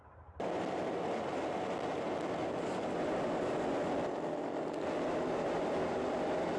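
A motorcycle riding at speed: a steady rush of wind on the microphone with the engine's hum beneath it, starting suddenly about half a second in.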